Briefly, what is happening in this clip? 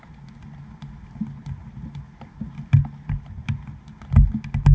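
Raindrops striking the dome port of a GoPro Hero7 housing.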